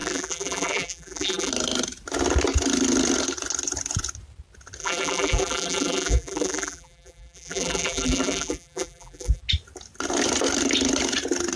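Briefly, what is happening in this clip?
Java sparrows bathing in covered plastic bird baths.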